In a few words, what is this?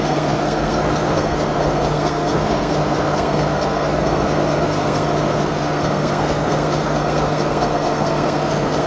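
ticking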